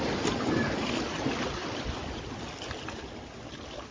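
Sea waves washing against breakwater rocks, with wind on the microphone: a steady rushing wash.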